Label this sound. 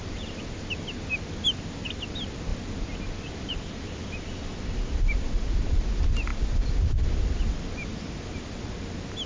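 poultry chicks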